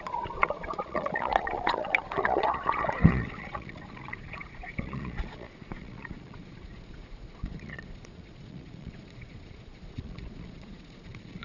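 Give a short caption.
Water noise heard through a GoPro's sealed underwater housing during a freediver's ascent: crackling bubbles and rushing water with many small clicks.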